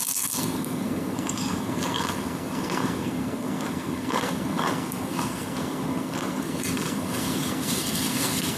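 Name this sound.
food crunch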